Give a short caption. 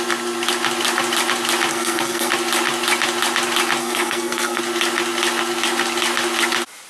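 Industrial sewing machine stitching vinyl over foam.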